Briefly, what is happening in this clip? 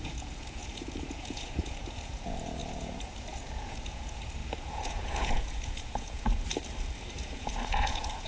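Underwater sound picked up through a diving camera's housing: a steady low rush with scattered faint clicks.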